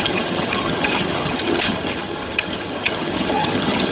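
Small plastic clicks and ticks from hands working at the print head carriage of an Epson L120 inkjet printer, about five sharp ones, the loudest about two seconds in.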